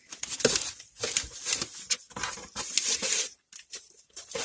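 Packaging being handled and crinkled, in irregular rustling bursts as items are moved and pulled out of the box.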